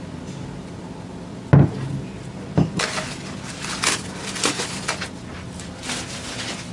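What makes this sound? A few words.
cling film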